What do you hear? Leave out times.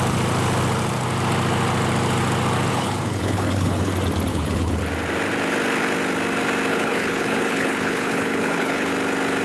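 A small propeller aerobatic plane's piston engine runs with a steady low hum.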